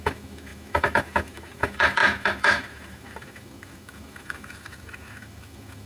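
A quick run of about ten light clicking taps, loudest in a burst of five near the middle of the run: bell pepper halves and a basting brush knocking against a ceramic plate while the peppers are brushed with olive oil.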